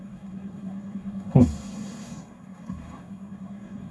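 A low steady hum, with one brief loud sound about one and a half seconds in and a fainter short one near three seconds.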